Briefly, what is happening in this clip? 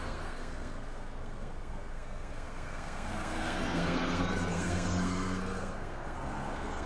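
Street traffic: a steady hum of passing vehicle engines and road noise.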